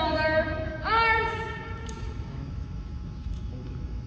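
A cadet calling the drill command "Left shoulder, arms" in two long, drawn-out syllables that ring through the gym, the second call rising at its start. A couple of faint clicks follow near the end as the drill rifle is brought to the shoulder.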